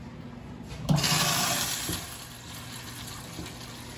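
Acorn stainless steel urinal flushing: a sudden rush of water starts about a second in, is loudest for about a second, then tapers off.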